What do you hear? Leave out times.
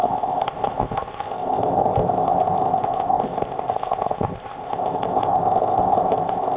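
A snorkeler breathing in and out through the snorkel tube, picked up close by a camera mounted on the snorkel.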